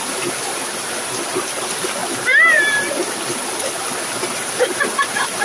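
Mountain stream water rushing and splashing steadily over rocks in a small cascade. About two seconds in, a short high call rises and falls, louder than the water, and a few short chirps come near the end.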